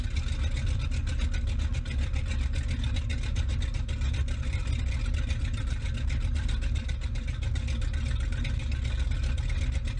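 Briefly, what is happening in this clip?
Motorboat engine running steadily at speed, a constant deep rumble mixed with the rush of the churning wake just below the stern-mounted camera. It holds one even pitch and level throughout, running smoothly.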